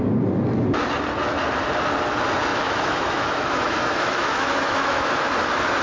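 A pack of MotoGP racing motorcycles running at high revs down the straight, a loud dense wall of engine noise. It cuts in suddenly about a second in, after a lower engine rumble.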